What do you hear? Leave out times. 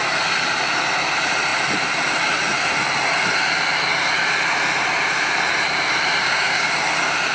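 Marshall 702 tractor's diesel engine running steadily while it drives the bale wrapper. Its pitch drifts down and back up a couple of times.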